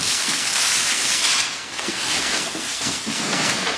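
Clear plastic protective wrap rustling and crinkling as it is handled.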